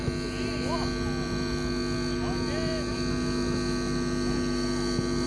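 Steady electrical hum with a high buzz on the recording. It starts and stops abruptly with the shot, and a few faint sounds are barely audible underneath.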